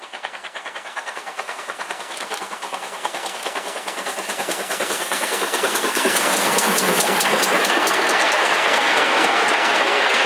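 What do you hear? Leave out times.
Steam locomotive approaching and passing.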